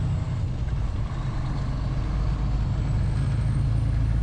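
Steady low engine and road drone heard inside the cab of a Western Star semi truck cruising on the highway.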